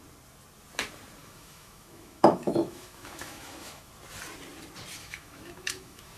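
A few short knocks and clinks of kitchenware being handled, the loudest a brief clatter about two and a half seconds in.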